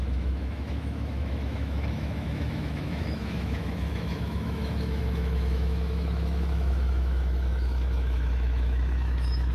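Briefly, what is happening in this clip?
Diesel engines of a loaded log truck and the crawler bulldozer pushing it up a steep dirt grade, both working hard.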